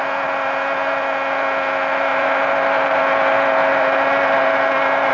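A Brazilian football commentator's long held shout of "gol", one unbroken note at a steady pitch for over six seconds, calling a goal, with faint crowd noise beneath.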